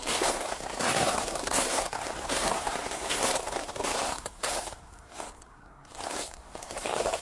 Snow steps Tallinn 21.01 near sea
Recorded Tascam DR44WL at winter morning near baltic sea
walk, footstep, walking, Winter, foot, step, shoe